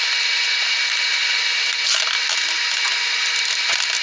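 Small clicks, taps and scrapes of metal parts being handled on a steel workbench as a Tilton master cylinder is fitted to its bracket and its pushrod threaded into the balance-bar clevis, with a louder cluster of knocks about two seconds in. A steady hiss runs underneath.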